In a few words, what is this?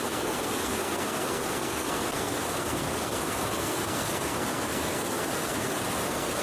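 waterfall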